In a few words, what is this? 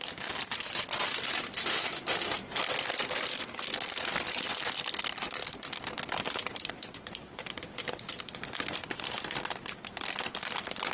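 plastic bag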